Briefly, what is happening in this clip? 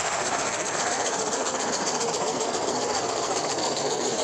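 A hand brush scrubbing a soapy, foamy rug.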